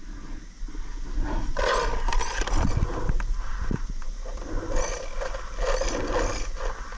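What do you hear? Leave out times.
Paintball markers firing.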